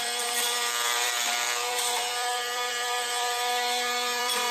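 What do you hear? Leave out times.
Corded oscillating multi-tool running at a steady pitch, its blade grinding into the plastic housing of a Wildgame trail camera to widen a cable slot, the grinding louder at moments.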